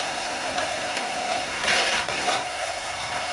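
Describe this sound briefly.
Xerox A-Color 935 colour copier running with its covers off.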